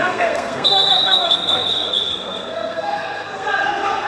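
Referee's whistle blown in one long, steady high blast of about three seconds, stopping the bout, over voices shouting in the arena.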